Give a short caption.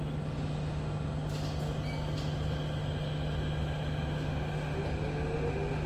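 Inside an SMRT CT251 metro train: a steady low hum and running noise.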